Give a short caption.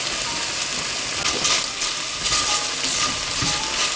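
Marinated pork galbi sizzling steadily in a frying pan, with metal tongs knocking and scraping against the pan now and then as the meat is turned.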